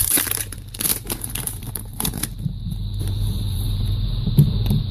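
Trading-card pack wrapper being torn open and crinkled by hand, a run of sharp crackles over the first two seconds or so, then quiet apart from faint handling of the cards.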